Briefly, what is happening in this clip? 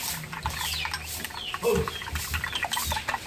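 Chopsticks rapidly tapping against a small ceramic bowl as eggs are beaten.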